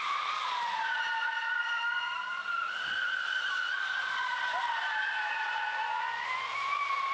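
Saturn car's tyres squealing in one long, continuous drift, the squeal wavering up and down in pitch as the car slides.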